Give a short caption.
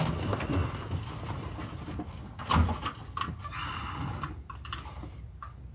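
Plastic dash bezel and its wiring connectors on a 1999 Chevy Blazer being pried and wiggled loose by hand.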